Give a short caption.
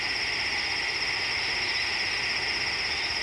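Insect chorus: a steady, even high drone.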